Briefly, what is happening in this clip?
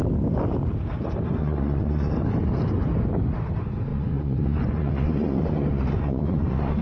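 Wind buffeting the microphone while skating at speed: a low, rushing noise that swells and dips.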